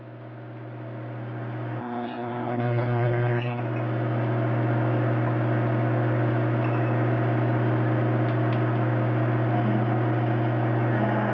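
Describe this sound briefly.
Metal lathe running at about 315 RPM with a drill in the tailstock cutting into a 416 stainless steel bar: a steady motor hum under a rough cutting noise.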